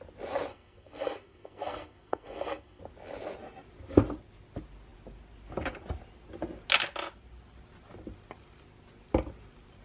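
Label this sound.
chainsaw gearbox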